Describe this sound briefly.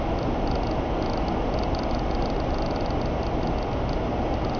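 Steady flight-deck noise of a Boeing 737 in flight on approach: an even, low rushing of air with the engines' hum beneath it.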